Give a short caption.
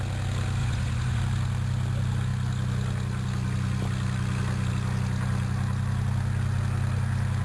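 Light aircraft piston engines and propellers running at low taxi power, a steady low drone.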